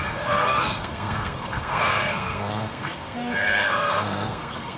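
Wildebeest calling: repeated wavering, bleating calls, roughly in pairs every one and a half to two seconds, over low grunts from the herd. This is typical of a separated calf calling among the adults.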